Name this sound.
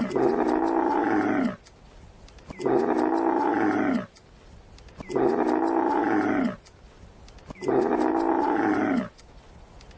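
camel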